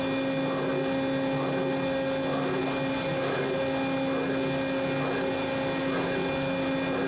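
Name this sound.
electric motor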